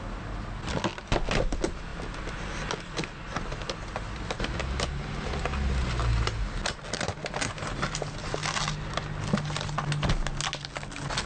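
Stiff clear plastic blister packaging being handled and pulled open by hand: a rapid, irregular run of crinkles, clicks and snaps, the loudest about one and a half seconds in.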